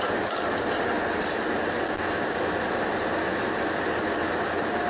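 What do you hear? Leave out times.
Close handling noises of food prep.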